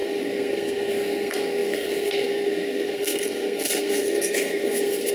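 Small piece of paper being handled by small hands: a few faint rustles and short clicks, the clearest ones a little after a second in, around two seconds in, and again near the four-second mark. A steady low hum runs underneath.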